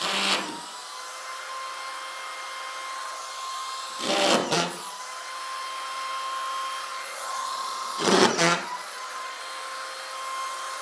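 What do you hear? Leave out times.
Corded drywall screw gun running steadily with its trigger locked on, its motor whining at a constant pitch.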